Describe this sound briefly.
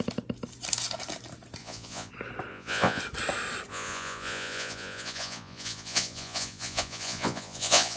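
Foil trading-card pack wrappers crinkling and being torn open, with the cards handled between packs; irregular crinkles and rips.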